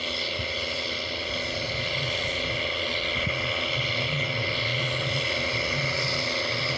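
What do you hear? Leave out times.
Case IH 225 tractor engine running under load while pulling a seed planter, growing louder as the tractor approaches, with a steady high whine over the engine note.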